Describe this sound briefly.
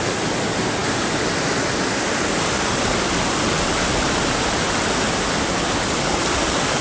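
Steady rushing noise, even and unbroken, with no separate knocks or voices.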